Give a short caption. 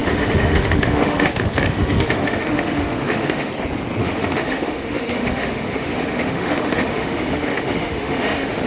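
Electric mountain bike ridden fast down a dirt singletrack: continuous rushing tyre-on-dirt noise with frequent rattles and knocks from the bike over rough ground.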